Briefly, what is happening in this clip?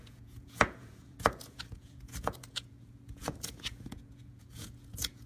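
Chef's knife chopping pineapple into chunks on a plastic cutting board, each stroke a sharp knock of the blade on the board.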